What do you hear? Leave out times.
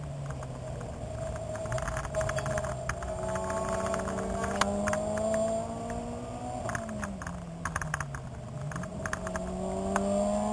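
Car engine heard from inside the cabin on track.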